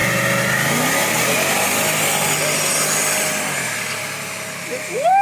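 A Lincoln launched hard from a standing start, its engine at full throttle with a broad hiss of spinning tyres, fading as the car pulls away. About four and a half seconds in, a person lets out a loud whoop that rises and falls twice.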